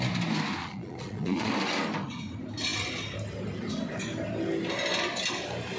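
Mini excavator's Yanmar diesel engine running while its arm is worked, with uneven bursts of scraping and clinking metal over the engine.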